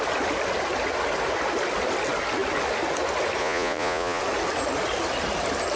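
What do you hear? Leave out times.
Shallow, rocky river flowing steadily over stones and riffles.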